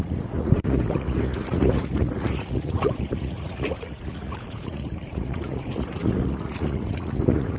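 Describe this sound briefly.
Wind gusting across the microphone beside a choppy lake, with water lapping at the shore.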